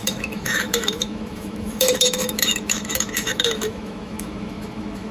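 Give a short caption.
Metal spoon clinking and scraping against a glass jar and a bowl while scooping out thick jerk seasoning paste: two clusters of sharp clicks and clinks.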